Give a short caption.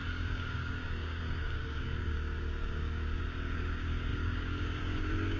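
KTM single-cylinder four-stroke enduro motorcycle engine running under way, its pitch rising and falling as the throttle and gears change, over a steady hiss.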